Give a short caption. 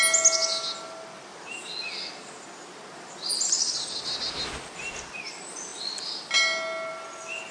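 Small birds chirping and whistling.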